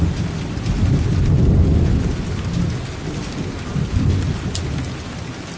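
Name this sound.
thunderstorm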